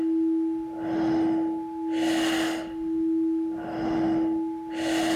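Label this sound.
breathing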